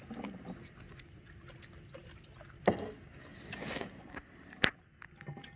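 A small boat being paddled: paddle strokes swishing through the water, with scattered knocks against the hull, two sharper ones about two and a half and four and a half seconds in.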